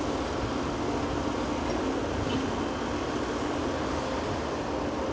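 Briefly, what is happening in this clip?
Caterpillar 330F VA hydraulic excavator's diesel engine and hydraulics working steadily as it digs with the bucket and swings its boom, a constant mechanical drone.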